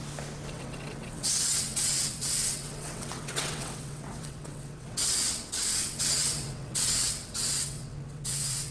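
Aerosol can of Brite Touch general-purpose primer spraying onto a metal ATV rim in short hissing blasts of about half a second each. There are three blasts, a pause of about two seconds, then about seven more in quick succession.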